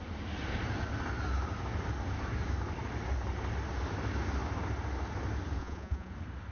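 ICE 3 high-speed electric train passing at speed, a loud rush of air and wheel noise with a deep rumble. A whine falls in pitch as the front goes by, and the noise fades near the end once the train has passed.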